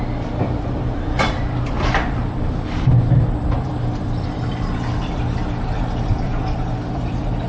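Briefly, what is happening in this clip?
Kitchen handling noises: scattered knocks and clunks of cookware and cupboard doors as a pot is set onto the electric stove.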